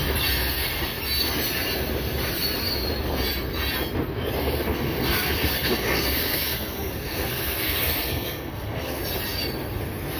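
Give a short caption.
Freight train's boxcars and covered hoppers rolling past close by: a steady rumble and rattle of steel wheels on the rails, with irregular clanks.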